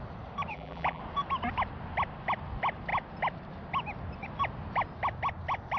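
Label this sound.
metal detector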